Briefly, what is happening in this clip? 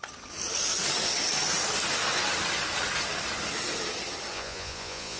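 Remote-controlled Lego train running along plastic track.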